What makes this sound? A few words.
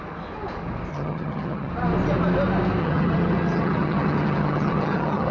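crane truck engine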